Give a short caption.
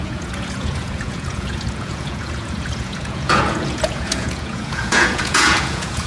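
Water in a hydro-dipping tank sloshing and trickling as a hand sweeps through it.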